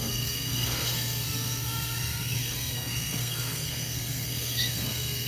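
Small remote-control toy helicopter whirring steadily in hover: its electric motor and rotor blades give a high-pitched whine over a low hum. A brief click sounds about four and a half seconds in.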